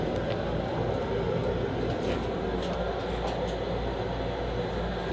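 Steady hum and hiss of an M7 electric commuter railcar, heard from inside its small enclosed restroom: the car's running and ventilation noise, with a few faint clicks and rattles.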